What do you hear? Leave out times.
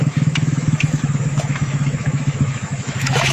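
A steady low motor hum.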